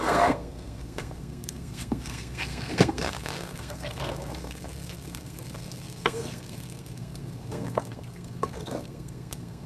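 Beef and radish soup bubbling at the boil in a pot while a wooden spoon stirs it, with scattered light clicks and knocks of the spoon against the pot. A short louder rush of noise comes right at the start.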